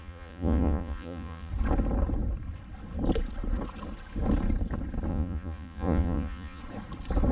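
Double-bladed kayak paddle strokes dipping and pulling through lake water, a stroke about every second, with wind rumbling on the microphone.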